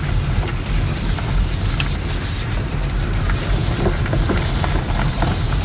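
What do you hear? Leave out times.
Car rolling slowly over gravel, heard from inside the cabin: a steady low rumble of the tyres with scattered small clicks and crunches of stones.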